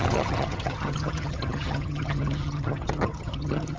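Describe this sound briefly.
Water lapping against a paddle board with wind on the microphone, and scattered knocks and clicks as a plastic battery box is handled and opened.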